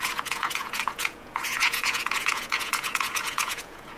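A spoon stirring shaving cream and baby oil in a bowl: quick, irregular clicks and scrapes of the spoon against the bowl.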